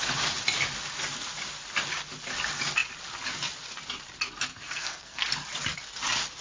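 Rummaging through a bag of small plastic toy accessories and figure parts: a run of irregular rustles and light plastic clicks and taps.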